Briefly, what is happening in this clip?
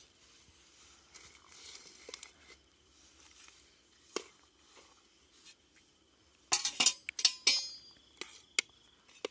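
Metal tongs and a spoon clinking and scraping against steel plates, a pan and a steel bowl as roasted chicken, rice and fries are served, in three short clusters of sharp clinks.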